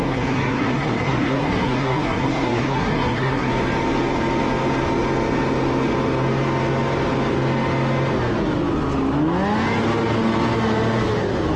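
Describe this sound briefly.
Ski-Doo snowmobile engine running at a steady high throttle while skipping across open water.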